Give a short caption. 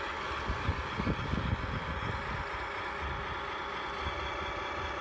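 1/16-scale radio-controlled Panzer IV tank running over rough dirt and rocks: a steady engine-like drone with motor whine from the model.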